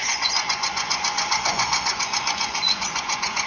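Miniature toy tractor running as it drives along, giving a rapid, even engine-like pulsing of about a dozen beats a second.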